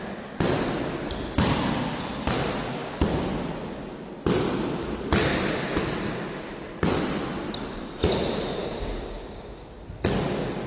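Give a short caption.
Boxing punches landing on focus mitts.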